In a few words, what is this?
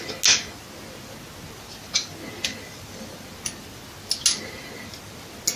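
tool parts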